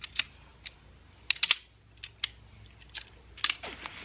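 Metal poles of an Ascend lightweight camping cot clicking and clacking as they are handled and fitted together, about a dozen irregular sharp clicks, with a brief rustle of the cot's nylon fabric near the end.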